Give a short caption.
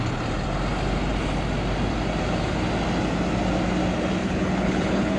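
International DT466 turbo diesel in a DuraStar 4400 bucket truck running, its pitch rising and falling.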